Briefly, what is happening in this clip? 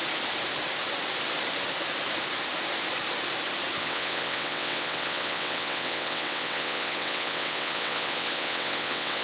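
Waterfall crashing down a rock slab into a plunge pool, a steady, unbroken rush of white water.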